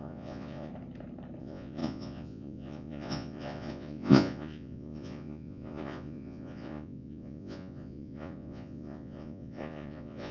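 A long bar spoon stirring an iced beer cocktail in a tall glass, ice clinking against the glass now and then, the loudest clink about four seconds in, over a low steady hum.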